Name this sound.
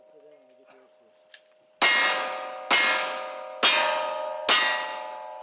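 gunshot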